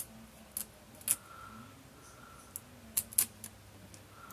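A handful of faint, sharp clicks and ticks of fingernails picking at the edge of a paper postage-stamp sticker, trying to lift it off its backing.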